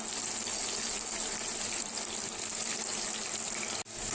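Soaked chana dal deep-frying in hot oil: a steady, dense sizzle of oil bubbling hard around the wet lentils. It cuts out for a moment about four seconds in, then goes on.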